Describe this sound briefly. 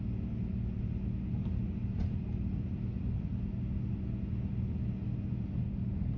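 MAN NL223 city bus's MAN D0826 diesel engine with ZF 5HP-500 automatic gearbox, heard from inside the bus while cruising steadily, with tyre and road noise.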